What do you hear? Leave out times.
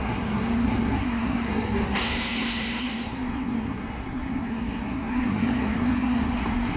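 Mack MRU front-loader garbage truck's diesel engine running steadily as the truck pulls away.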